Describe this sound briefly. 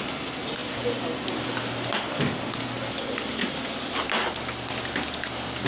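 Fish cakes frying in hot oil, with sharp irregular crackles and clinks over a steady low hum.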